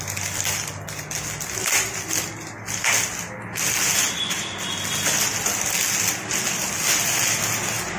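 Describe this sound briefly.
Clear plastic bag crinkling and crackling as it is pulled and peeled off a new laptop by hand.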